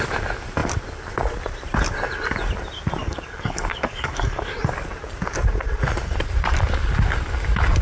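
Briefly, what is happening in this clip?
Footsteps of one person walking on a dry dirt and gravel track, a faint crunch at a steady walking pace.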